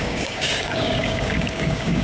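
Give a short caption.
Steady trickle of water in a goldfish tank, with a faint steady hum underneath.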